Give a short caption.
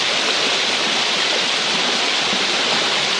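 Shallow, fast-flowing river water rushing steadily around a stone wall and a wading man's legs.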